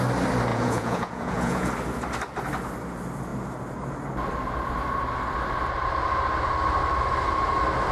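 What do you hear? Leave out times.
Three passing trains in turn. First a diesel locomotive hauling coaches, a steady low engine hum.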